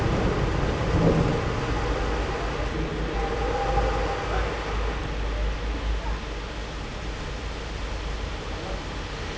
while windows are open, Maribor, Slovenia - piš vetra